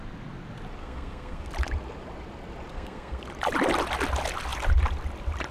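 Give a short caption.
Creek water splashing and sloshing.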